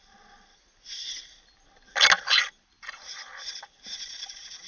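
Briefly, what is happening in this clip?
RC rock crawler's motor and gears whining in short bursts as it drives on rock.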